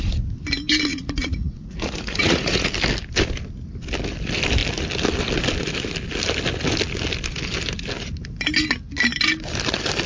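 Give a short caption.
Ice cubes clinking and rattling against a stainless steel vacuum flask as they are put into it from a plastic bag, in several bursts.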